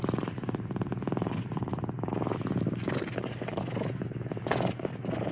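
Domestic cat purring close up: a continuous, rapid, even rattle that swells and eases with each breath.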